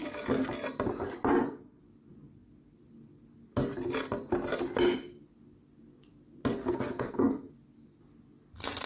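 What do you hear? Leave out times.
Metal wire whisk clinking and scraping against a glass bowl while flour is mixed into beaten egg batter, in uneven bursts with short pauses between.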